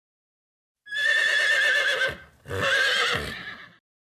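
A horse whinnying in two long quavering calls, the first starting about a second in and the second, after a short break, fading out near the end.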